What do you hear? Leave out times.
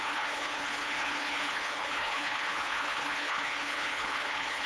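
HobbyZone Super Cub RC plane's electric motor and propeller at constant throttle, heard from the plane's onboard camera: a steady drone that holds one pitch under a loud rushing of air.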